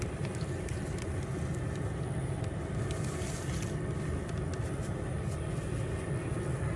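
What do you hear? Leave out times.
Steady low rumble of an outdoor crawfish boiler's gas burners heating a pot of seasoned water.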